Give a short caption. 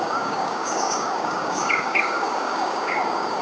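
Outdoor ambience of a steady high-pitched insect drone with scattered short bird chirps.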